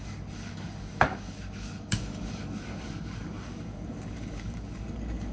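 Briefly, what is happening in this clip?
A metal baking tray knocks against a wooden counter a few times.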